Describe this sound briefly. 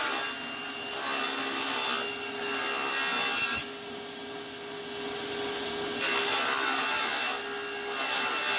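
Table saw ripping thin 5 mm strips from a caixeta wood board. The blade runs at a steady pitch, and the harsh cutting noise swells during long passes as the board is fed through, broken by a few brief pauses.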